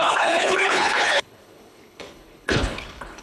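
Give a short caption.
Table tennis rallies: the celluloid ball clicks sharply back and forth off bats and table. Each rally ends in a loud burst of shouting voices. Abrupt cuts to near silence fall between the rallies.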